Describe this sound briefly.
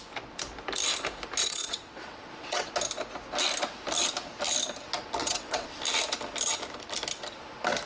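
Hand ratchet wrench clicking in quick runs with short pauses between them, as bolts are turned out.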